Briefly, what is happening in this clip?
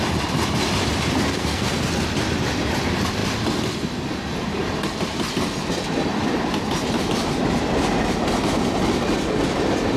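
Freight cars (covered hoppers and tank cars) rolling past, with the steady noise of steel wheels on rail and a running clickety-clack over the rail joints.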